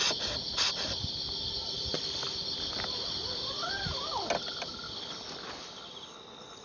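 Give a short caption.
Night insects trilling steadily.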